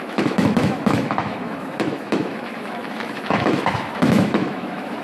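Fireworks display: aerial shells bursting overhead in quick, irregular succession, a dozen or more sharp bangs over a steady background crackle.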